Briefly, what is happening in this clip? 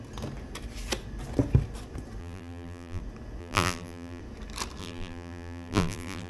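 A handful of sharp, irregularly spaced clicks and snaps as a foam-padded, plastic-wrapped bicycle wheel is handled and cut free of its packaging.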